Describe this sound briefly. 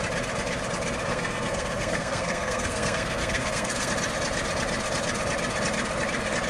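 Sulzer diesel engine of an Electroputere LDE2100 (060-DA) diesel-electric locomotive running steadily at close range.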